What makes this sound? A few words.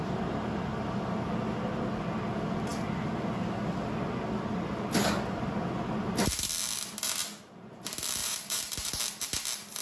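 welder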